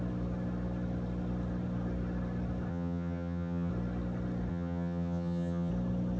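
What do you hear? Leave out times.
Aquarium equipment humming steadily: a low electric hum made of several even tones.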